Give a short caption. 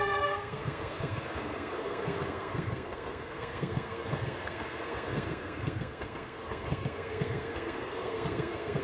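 A DF11 diesel locomotive hauling a long passenger train passes close by.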